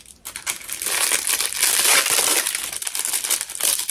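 Packaging crinkling as a small packet of stickers is opened and handled, starting about half a second in.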